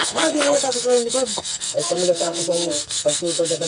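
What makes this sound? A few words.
wood sanding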